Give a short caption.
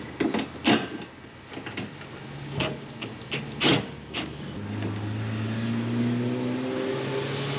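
Metal knocks and clicks from hand work on the fuel tank's mounting hardware under a truck.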